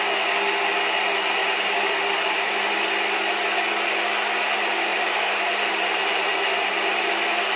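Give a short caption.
Small electric motor running steadily: an even whirring hiss over a low hum, without a break.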